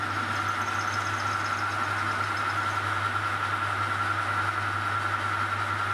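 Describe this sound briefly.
Metal lathe running steadily, giving a constant low motor hum and a steady high whine.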